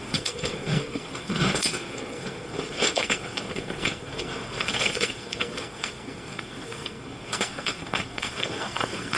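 A CRKT Lake 111 lockback folding knife being handled. One sharp metallic snap about one and a half seconds in, as the blade swings open and the lockback engages, with scattered small clicks and rubbing from fingers on the knife before and after.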